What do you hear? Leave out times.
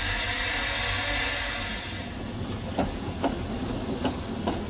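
A Ffestiniog Railway Double Fairlie narrow-gauge steam locomotive and its carriages running along the line.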